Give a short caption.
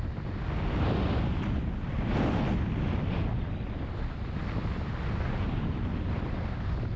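Rushing wind buffeting the camera's microphone as a skier goes downhill.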